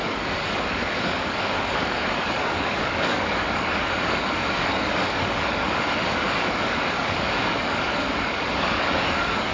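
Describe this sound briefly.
Freight train of DB Schenker hopper wagons rolling past: a steady rolling noise with a faint high tone running through it and no separate wheel clacks.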